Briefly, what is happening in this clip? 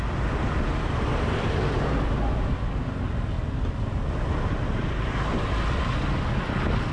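Steady wind rumble on the microphone of a moving rider, with road-traffic noise underneath.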